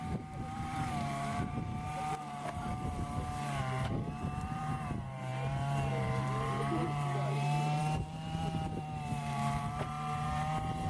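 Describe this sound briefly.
Petrol brush cutter with a string trimmer head running at high revs while cutting tall grass: a loud, steady engine whine that wavers slightly in pitch.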